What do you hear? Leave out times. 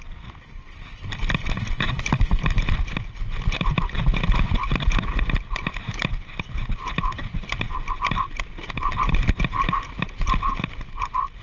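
Mountain bike rattling and knocking over a rough dirt trail on a fast descent, with a low rumble underneath.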